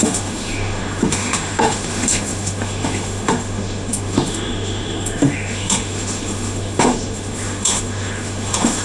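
Hand kneading stiff urad dal dough in a stainless steel bowl: irregular knocks and thuds of dough and hand against the steel, roughly one a second, over a low steady hum.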